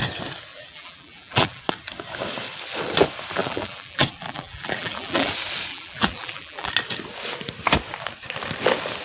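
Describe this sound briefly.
A narrow metal digging blade chopping repeatedly into packed earth.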